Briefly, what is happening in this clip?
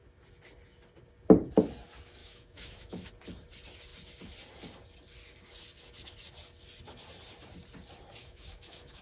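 A rag rubbing oil onto the steel blade and wooden handle of an antique crosscut saw, a steady, soft scrubbing. It is broken by a few loud knocks as the saw is shifted on the workbench.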